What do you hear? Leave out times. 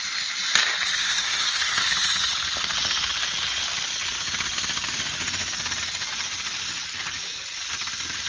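Battery-powered TOMY Trackmaster toy locomotives running against each other in a pulling contest on plastic track: their small electric motors and gears give a steady high whir.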